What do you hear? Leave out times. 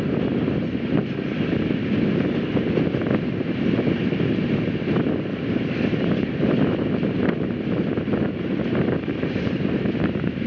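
Rajdhani Express passenger train running at speed.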